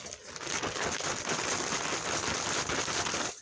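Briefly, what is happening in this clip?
Clear plastic zip-top bag crinkling as a hand rummages inside it to draw a name.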